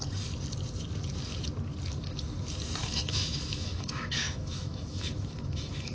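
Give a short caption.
Newborn French Bulldog puppies suckling at their mother, making many quick wet sucking and smacking clicks, over a dog's steady panting and a constant low hum.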